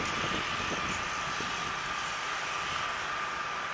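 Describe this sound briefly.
Jet engines of an Allegiant Airbus A320-family airliner after touchdown.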